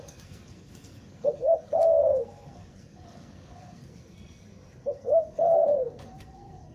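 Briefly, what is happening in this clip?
Spotted dove (tekukur) cooing over and over.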